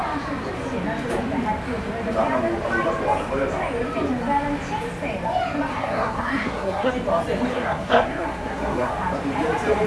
福和大戲院, Yonghe Dist., New Taipei City - Old community building
Old community building, Stop theater operations, Sony ECM-MS907, Sony Hi-MD MZ-RH1
Yonghe District, New Taipei City, Taiwan, 15 February 2012